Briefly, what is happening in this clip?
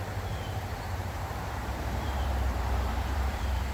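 Steady low outdoor rumble, like distant background noise, with a few faint short high chirps.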